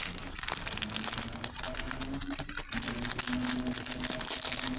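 Clear plastic packaging of a rolled diamond-painting kit crinkling as it is handled and turned over in the hands, in many short, irregular crackles.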